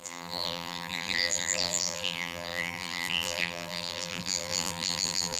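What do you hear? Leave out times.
Several birds chirping and whistling in quick, overlapping calls, with a lower short call repeating under them.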